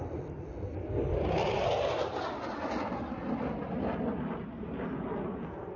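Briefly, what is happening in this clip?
Airplane engine noise from an aircraft flying overhead.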